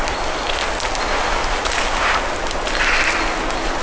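Footsteps on a flagstone garden path, slow steps about once a second with small scuffs and clicks, over a steady outdoor hiss and low rumble.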